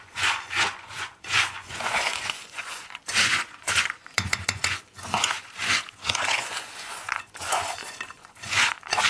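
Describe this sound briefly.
Spoon stirring and scraping in a metal bowl, mixing chopped nuts coated in honey: a dense run of irregular scrapes and clinks of the spoon against the bowl.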